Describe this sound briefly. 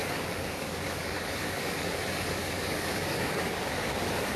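Small sea waves washing onto a sandy beach.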